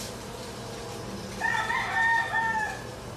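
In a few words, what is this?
rooster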